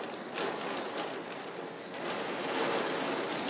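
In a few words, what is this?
wind and rain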